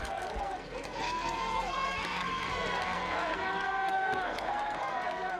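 A large crowd of adults and children cheering and calling out all at once, with scattered hand clapping.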